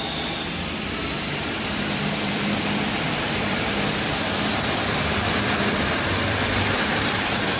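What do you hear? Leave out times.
Sydney Trains N set (outer-suburban Tangara) electric train accelerating away from the platform.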